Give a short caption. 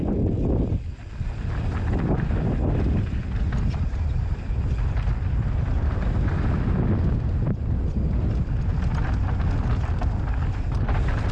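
Wind rushing over a helmet-mounted camera's microphone, mixed with a mountain bike's tyres rolling fast over a dry dirt trail, with frequent short knocks and rattles over bumps.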